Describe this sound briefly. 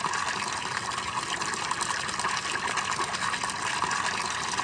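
Water running steadily out of a village spring fountain into a concrete basin, trickling and splashing without a break, left to flow away unused.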